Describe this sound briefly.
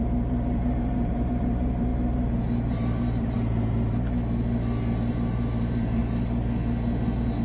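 Komatsu PC16 mini excavator's diesel engine running steadily under hydraulic load while the snow plow blade pushes wood chips.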